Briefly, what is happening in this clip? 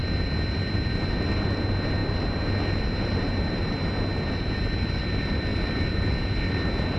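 Slow Stick model plane's electric motor and propeller running at full throttle in a steady climb: one high, steady whine, with airflow rushing over the onboard microphone.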